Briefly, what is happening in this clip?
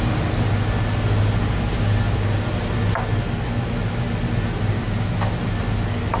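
Steady high-pitched insect chorus over a low hum.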